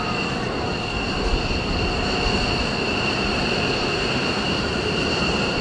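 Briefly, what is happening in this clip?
F-15 jet engines idling on the flight line: a steady high whine over a broad rumble.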